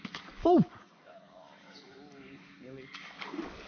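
A man's short startled "oh" just under a second in, falling in pitch. Before it there are a faint low hum and a few small clicks, which stop at the exclamation. After it only faint, indistinct sounds follow.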